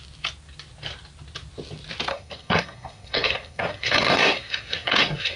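Deck of tarot cards being shuffled by hand: a string of short rustles, sparse at first, then busier and louder over the last few seconds.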